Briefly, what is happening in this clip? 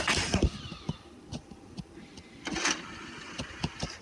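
Plastic clicks and knocks of DVD discs and cases being handled at a DVD player.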